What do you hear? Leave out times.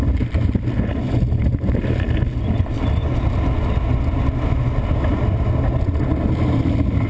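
Water rushing and spraying under a wakeboard, heard from a camera mounted on the board at the water's surface, with a steady low rumble and wind on the microphone.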